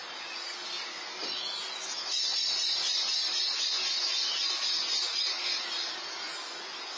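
A high, fast-pulsing chirping trill from a small animal, starting about one and a half seconds in and lasting about four seconds, over a faint steady outdoor hiss.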